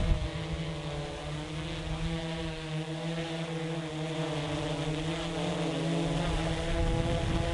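DJI Inspire quadcopter's propellers and motors humming in flight, the pitch wavering slightly up and down as the motors speed and slow to hold the drone steady against gusts. An uneven low rumble of wind buffets the microphone.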